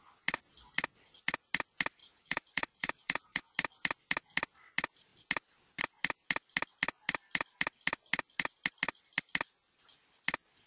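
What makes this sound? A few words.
computer mouse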